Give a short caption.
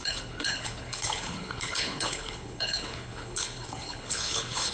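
Close-up eating sounds: wide flat noodles with cucumber slurped and chewed, with several longer slurps. Chopsticks click against the ceramic bowl throughout.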